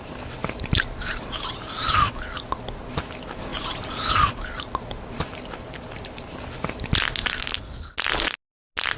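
Close-up eating sounds of a chocolate-coated ice cream bar: small bites, crackles and chewing, then a run of loud crisp crunches near the end that cuts off abruptly into silence.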